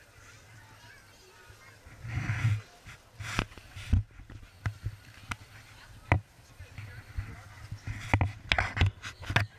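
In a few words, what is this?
knocks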